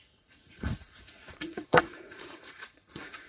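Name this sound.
bird; footsteps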